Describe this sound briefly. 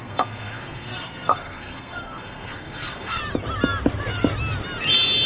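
Many birds calling at once in short overlapping chirps, broken by sharp pops and clicks.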